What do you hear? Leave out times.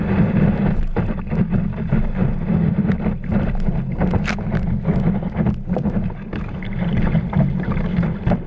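Water rushing and slapping against a kiteboard as it planes across chop, with frequent short knocks as the board hits the waves and wind buffeting the microphone of the GoPro mounted on the board.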